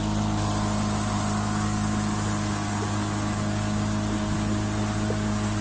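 Boat motor running steadily at cruising speed: a constant low drone with an even pitch.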